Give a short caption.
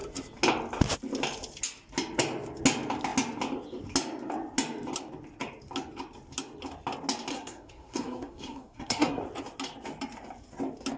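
Irregular metallic clinks and knocks of hand tools and loose bolts against the steel motor mount of a washing machine as its motor is unbolted.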